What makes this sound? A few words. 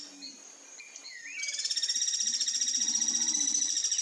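guira cuckoo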